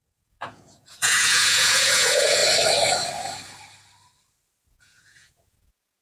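A faint click, then water poured into a stainless steel pot for about two seconds, fading out.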